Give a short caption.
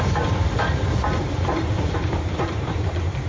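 Passenger train hauled by a Battle of Britain class steam locomotive rolling past on the rails: a steady low rumble.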